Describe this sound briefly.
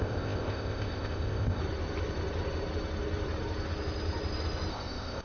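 Train noise in a rail yard.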